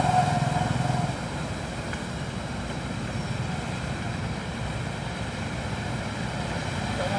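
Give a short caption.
Outdoor background of a low engine-like rumble that swells and fades, with faint voices.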